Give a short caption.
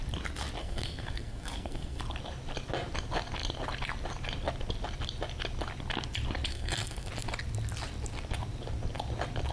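A person eating close to the microphone: biting and chewing khichdi and fried fritters, with a steady run of short crunchy clicks and mouth sounds.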